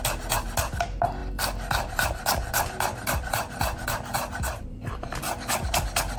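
Chef's knife slicing a red onion on a bamboo cutting board: quick, even knocks of the blade on the wood, about four a second. There are two brief pauses, and one sharper knock comes a little over a second in.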